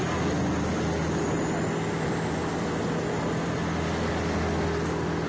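Loud, steady rush of storm wind and churning river water, with a boat engine droning steadily underneath.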